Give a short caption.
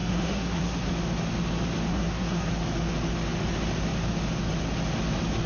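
Cessna 172SP's four-cylinder Lycoming engine and propeller droning steadily inside the cabin, throttled back for the landing approach with flaps extended.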